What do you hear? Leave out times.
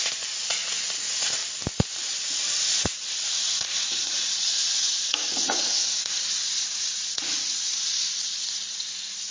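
Mustard seeds, dried red chillies and curry leaves sizzling in hot coconut oil.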